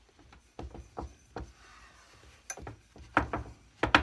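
Screw-down sole press being adjusted and tightened down on a boot: a run of sharp knocks and clicks, sparse at first, then louder and quicker from about three and a half seconds in.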